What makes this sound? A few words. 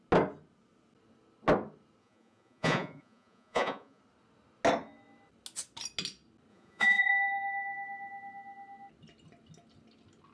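glass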